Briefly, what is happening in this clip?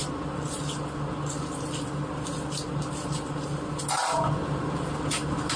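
Dishes and utensils being washed by hand in a kitchen sink: small clicks and scrapes over a steady low hum.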